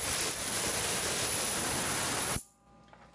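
Qsonica Q700 cup horn sonicating its water bath through a titanium ultrasonic horn: a loud cavitation hiss with a thin, steady high-pitched whine on top. It cuts off suddenly a little under two and a half seconds in.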